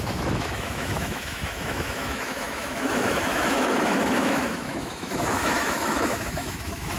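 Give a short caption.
Wind rushing over the microphone while sliding down a groomed ski slope.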